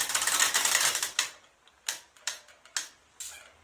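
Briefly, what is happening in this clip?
Programme selector dial of a 1980 Candy Primato washing machine being turned by hand.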